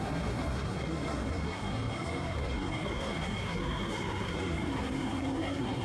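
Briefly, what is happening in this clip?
Metro train noise in a station: a low rumble.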